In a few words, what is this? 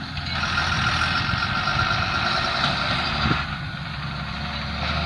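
tractor engine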